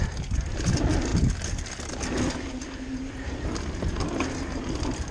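Mountain bike tyres rolling fast over a wooden boardwalk, a dense clatter of slats and rattling bike parts, with a few heavier thumps about half a second in.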